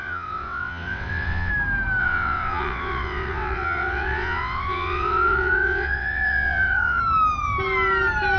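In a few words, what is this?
siren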